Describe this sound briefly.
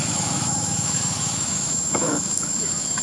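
Steady high-pitched drone of insects.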